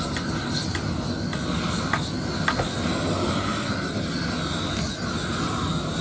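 Gas roofing torch burning steadily as it melts the underside of a bitumen waterproofing membrane being torched down onto the slab, with a few faint clicks in the first three seconds.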